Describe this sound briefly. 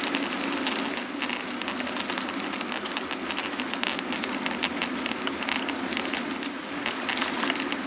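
Bicycle rolling along an asphalt path.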